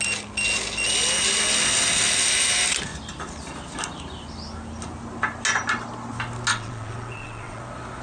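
Cordless drill driving a screw into a metal bracket: the motor whirs for about two seconds, and a few sharp clicks follow a little after the middle.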